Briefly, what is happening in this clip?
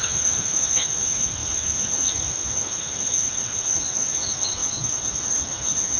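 Loud, steady, high-pitched insect drone from the trees.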